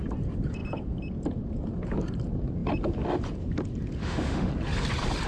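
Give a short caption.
Water sloshing against a kayak hull at sea, with a low rumble and scattered small clicks and knocks.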